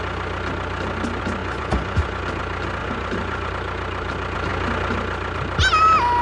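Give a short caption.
Motor of a DIY mini construction vehicle running steadily with a constant whine.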